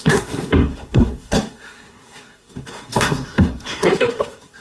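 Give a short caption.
A large ball thudding on carpeted stairs and off a border collie blocking it, in three bursts of knocks.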